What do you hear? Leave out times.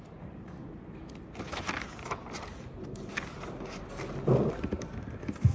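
Loose sheets of paper being leafed through and handled on a wooden table, in irregular rustles over a steady hiss of room noise.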